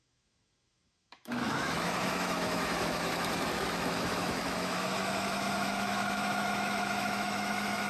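Ninja Auto-iQ blender motor switched on at its low speed with a click about a second in, then running steadily with a low hum while its grating disc shreds beetroot.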